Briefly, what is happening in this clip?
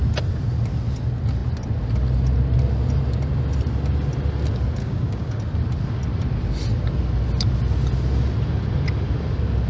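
A moving car heard from inside its cabin: a steady low rumble of engine and road noise.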